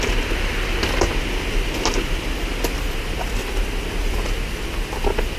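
Footsteps on a dirt and gravel trail: irregular light clicks and crunches over a steady background hiss.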